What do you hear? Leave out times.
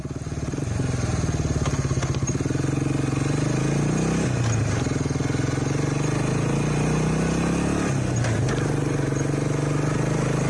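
1986 Honda FourTrax 350 ATV's single-cylinder four-stroke engine running and revving, its pitch climbing and dropping again and again as the machine accelerates and shifts while riding.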